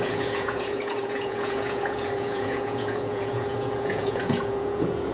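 Miniature model toilet flushing: a steady rush of water swirling and draining from the small bowl, ending in a siphon. A faint steady hum runs under the water.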